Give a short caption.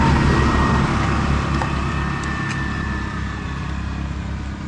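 Motor scooter riding past close by.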